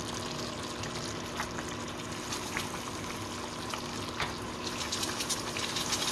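Chicken legs sizzling and bubbling in a thick ketchup sauce in a nonstick pan, with a few sharp knocks of a wooden spatula against the pan as a leg is turned, the clearest about four and a half seconds in. The sauce has cooked down far enough that the skin is starting to burn.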